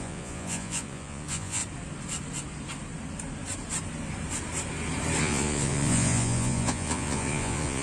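Metal box grater scraping fruit into shreds, the strokes in quick pairs about once a second for roughly five seconds. Then a vehicle engine running close by grows louder and lasts until the end.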